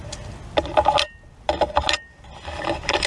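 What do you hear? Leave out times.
Shotgun and shotgun shells being handled between shots.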